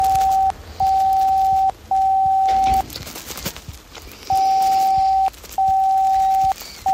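Morse code practice app's simulated telegraph key sounding its steady beep tone. It plays six long dashes of just under a second each, in two groups of three, with a pause of about a second and a half between the groups.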